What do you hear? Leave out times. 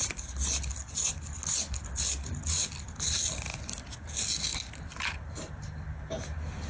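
Metal hand-held pencil sharpener shaving a wooden pencil.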